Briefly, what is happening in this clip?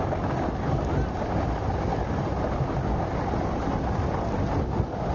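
Coir-processing machinery and its conveyor running steadily with a low hum, while wind rumbles on the microphone.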